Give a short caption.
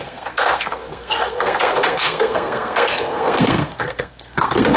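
Indistinct voices talking on and off, with several sharp knocks and bangs scattered through.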